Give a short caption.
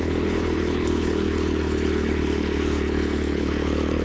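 CFMoto 450S ATV's single-cylinder engine running steadily under way.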